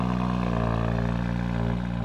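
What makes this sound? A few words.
car engine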